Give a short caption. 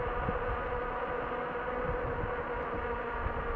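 Electric bike motor whining steadily at about 25 mph, with wind rumbling over the microphone.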